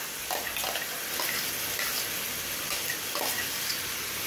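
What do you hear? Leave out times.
Steady sizzling hiss from a pan of bitter gourd cooking in tamarind water, with a dozen or so light clinks and scrapes as a steel spoon scoops thick ground masala paste out of a mixer jar into the pan.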